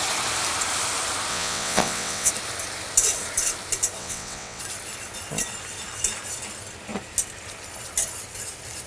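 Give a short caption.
Hot caramel in a stainless saucepan spatters and hisses as water is poured in.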